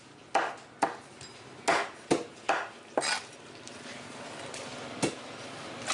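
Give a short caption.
Heavy fish knife striking a wooden chopping block as fish is cut into fillets.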